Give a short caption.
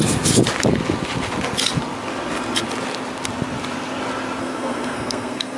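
Steady outdoor air noise with a faint steady hum.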